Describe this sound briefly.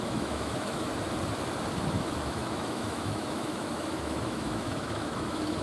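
Waves breaking and surf washing ashore in a steady rush, with wind buffeting the microphone.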